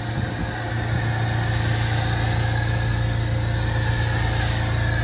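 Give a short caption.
A pressure washer runs steadily with the hiss of a foam cannon spraying.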